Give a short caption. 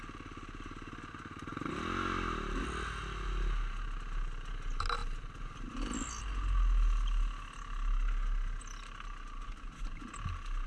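Dirt bike engines running.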